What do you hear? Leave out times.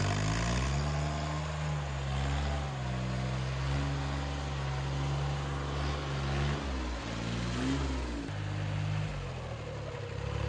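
Diesel engine of a VST Mitsubishi Shakti VT 224-1D 4WD mini tractor working hard while it pulls a trolley loaded with soil through soft dirt.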